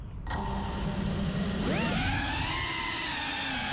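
FPV cinewhoop drone's brushless motors spin up about half a second in, then throttle up with a sharply rising whine about two seconds in as it lifts off. After that the multi-tone whine wavers in pitch with the throttle.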